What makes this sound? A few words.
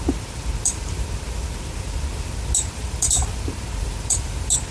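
computer mouse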